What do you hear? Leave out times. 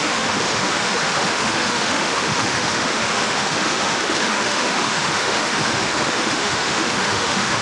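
Water of a small, shallow mountain stream running over a little cascade, a steady rushing flow that does not change.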